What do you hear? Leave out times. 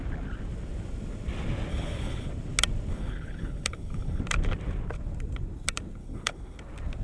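Wind rushing and buffeting on a handheld action camera's microphone in paragliding flight.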